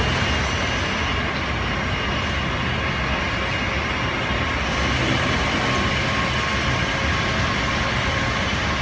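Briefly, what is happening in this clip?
Airbus A320 jet engines at taxi idle: a steady rumble with faint whining tones as the airliner rolls slowly toward the gate.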